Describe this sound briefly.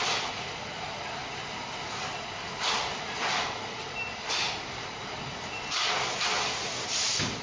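Factory-floor machinery sound.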